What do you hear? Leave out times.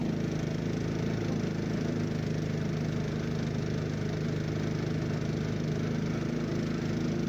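Peque-peque longtail boat's small single-cylinder engine running steadily at cruising speed, with the rush of river water along the hull.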